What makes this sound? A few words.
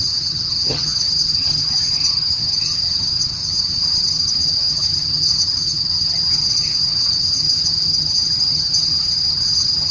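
insects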